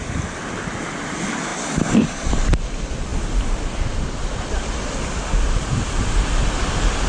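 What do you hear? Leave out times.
Small waves washing onto a sandy beach.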